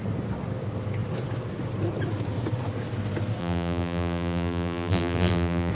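Steady low hum and rumble under an even wash of background noise, with a few sharp clicks in the last second or so.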